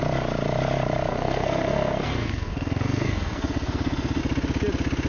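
Yamaha WR450F's single-cylinder four-stroke engine running as the bike rides along, then dropping in pitch about one and a half seconds in and settling to an even pulsing at low revs.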